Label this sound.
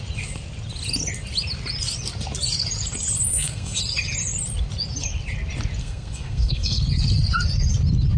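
birds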